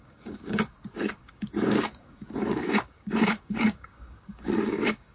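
Palette knife spreading and scraping thick embossing paste across a stencil, about ten short, uneven scrapes.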